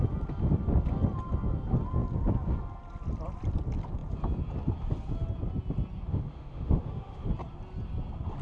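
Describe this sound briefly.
Wind buffeting the boat-mounted camera's microphone.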